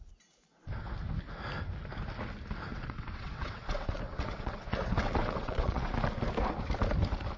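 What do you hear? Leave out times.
Mountain bike rolling down rocky, rooty singletrack.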